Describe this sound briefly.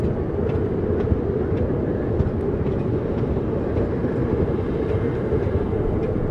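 Sugar cane train of loaded steel cane bins rolling steadily past on the narrow-gauge tramway.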